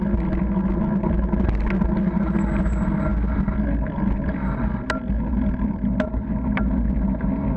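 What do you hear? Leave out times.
Steady rolling hum and low wind rumble from a bicycle riding on wet tarmac, picked up by a camera mounted on the bike, with scattered sharp clicks.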